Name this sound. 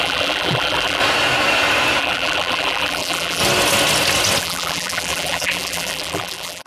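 water tap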